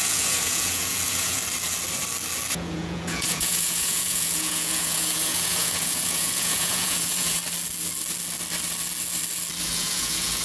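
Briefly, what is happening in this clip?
Hobart Handler 125 wire-feed welder running flux-core wire, its arc crackling and sizzling steadily as a bead is laid on steel.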